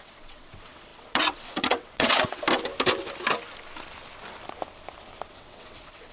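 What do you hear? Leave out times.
Hand digging in garden soil with a small spade while working a galvanized metal bucket of moose manure.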